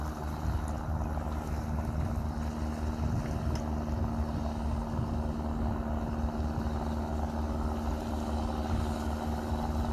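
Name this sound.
boat engine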